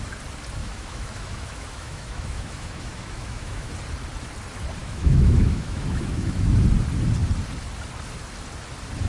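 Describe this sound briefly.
Steady, heavy rain with low rolls of thunder.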